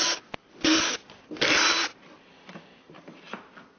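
Cordless drill-driver spinning out screws from the airbox cover of a Yamaha Ténéré 700, in three short bursts in the first two seconds, followed by faint rustling as the parts are handled.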